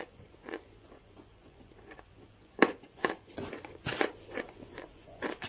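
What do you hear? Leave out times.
A person chewing dry edible chalk.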